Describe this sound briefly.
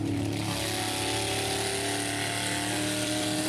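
Lifted mud-bogging truck's engine running hard and revving as it churns through a mud pit. Its pitch sags and climbs back several times as the revs rise and fall.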